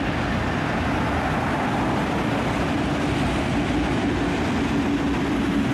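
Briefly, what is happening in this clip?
Freight train's autorack cars rolling past: a steady, even noise of steel wheels on the rails.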